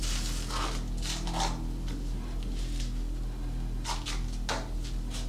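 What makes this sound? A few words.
handling noise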